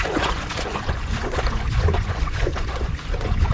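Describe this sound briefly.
A few sharp knocks.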